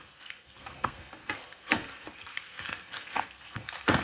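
A parcel's packaging being handled and opened: irregular clicks, taps and rustles, with a few sharper knocks.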